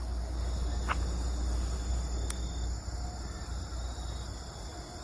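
Steady chorus of insects holding several high, unbroken tones, over a low rumble, with two faint clicks about one and two and a half seconds in.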